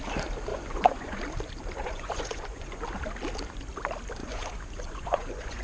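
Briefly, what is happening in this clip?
Kayak paddle strokes.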